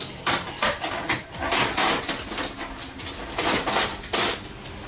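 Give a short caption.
Steel tool-chest drawers sliding open and shut, with tools clattering inside them.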